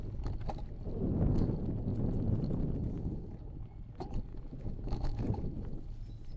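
Wind noise on a handlebar-mounted action camera's microphone as a mountain bike rides a dirt trail. The rumble from wind and tyres comes and goes in waves, and several sharp clicks and rattles from the bike come over bumps.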